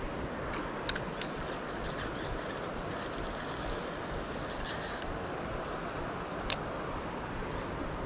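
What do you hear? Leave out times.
Steady rush of flowing stream water, with four sharp clicks scattered through it from a spinning reel being worked while a lure is reeled in.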